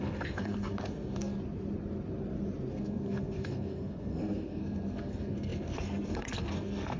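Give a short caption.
Steady low hum with a held low tone, with scattered light taps and rustles of paper and fabric sample sheets being handled.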